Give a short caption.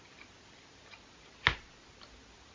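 A person chewing a soft garlic-butter bread scroll.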